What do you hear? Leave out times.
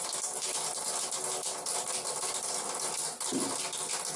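Tap water running steadily and splashing into a plastic dog-bathing tub during a dog's bath.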